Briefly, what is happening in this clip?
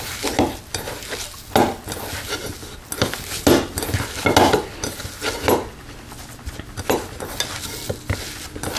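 Hand mixing a mashed boiled-potato and spice filling in a stainless steel bowl: a soft squishing rustle broken by about ten sharp, irregular clinks and knocks against the steel bowl.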